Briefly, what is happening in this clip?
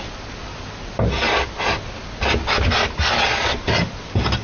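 Kitchen knife cutting along a young yellowtail fillet to remove the pin bones, the blade rasping through the flesh and scraping on the cutting board in a run of short strokes.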